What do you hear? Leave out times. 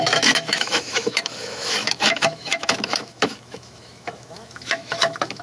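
Steel wrenches clinking, knocking and rattling against the fan clutch nut and the water pump pulley bolts as the nut is worked to break it loose.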